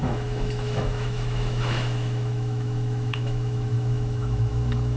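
Reef aquarium equipment running: a steady low electrical hum with an even hiss, typical of a sump pump and circulating water. A faint click sounds about three seconds in.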